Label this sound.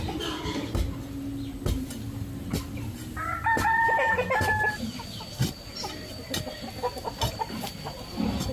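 chicken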